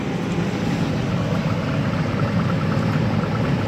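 Spring rolls frying in hot oil in a frying pan, the oil sizzling and crackling steadily over medium-high heat as the wrappers crisp, over a steady low mechanical hum.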